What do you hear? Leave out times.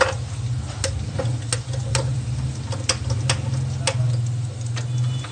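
Ginger-garlic paste frying in hot oil with fried onions in an aluminium pot: irregular sharp pops and crackles from the spattering oil, over a low steady hum.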